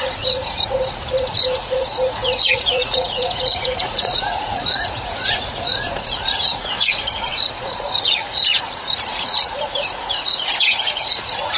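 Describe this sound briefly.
Birds calling in the bush.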